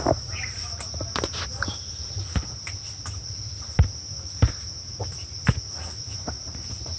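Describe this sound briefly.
Insects keep up a steady high drone, with bouts of leaves and branches rustling and brushing, and scattered sharp snaps, from a barefoot climber moving through undergrowth and up a tree trunk.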